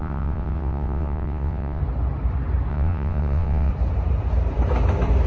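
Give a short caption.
BNSF freight train's lead diesel locomotives approaching and passing, their low engine rumble growing steadily louder.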